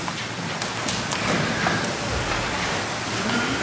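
Congregation sitting back down in the pews: rustling of clothes and paper, shuffling and scattered light knocks.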